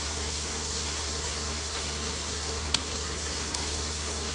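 Steady machine hum and hiss in a workshop, with a few faint metallic clicks: nuts and a socket being handled on a stud, about two, three and nearly four seconds in.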